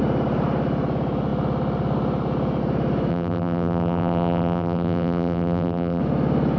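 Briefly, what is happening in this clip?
Harley-Davidson Road King Special's V-twin engine running steadily at cruising speed, heard over wind and road noise.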